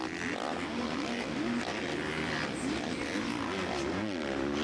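Motocross bike engines revving up and down as the bikes ride over the jumps, the pitch rising and falling again and again.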